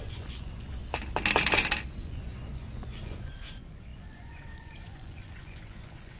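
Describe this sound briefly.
Coconut milk simmering in a steel wok over a wood fire, with many small crackles and pops over a low rumble.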